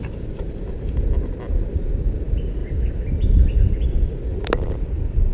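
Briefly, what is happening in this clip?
Outdoor ambience.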